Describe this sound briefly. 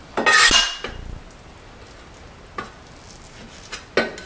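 Cleaver slicing rehydrated Chinese black mushrooms on a wooden chopping board: a few separate cuts and scrapes.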